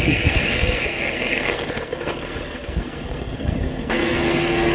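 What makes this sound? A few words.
tractor engine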